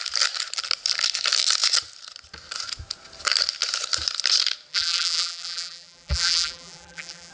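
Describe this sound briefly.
Foil trading-card pack wrapper being torn open and crinkled.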